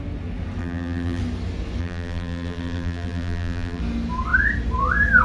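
Hill myna giving two clear whistles about four and a half seconds in, the second rising and then falling in pitch, over a steady low background rumble.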